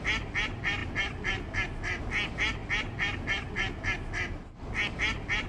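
A rapid, evenly spaced run of quacking calls, about three or four a second, with a short break about five seconds in.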